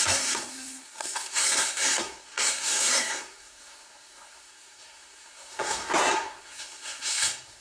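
Cardboard box being opened by hand: the inner box slides out of its outer sleeve with cardboard rubbing and scraping for the first few seconds. After a short pause comes a sharp knock about six seconds in, the loudest sound, then lighter handling noises.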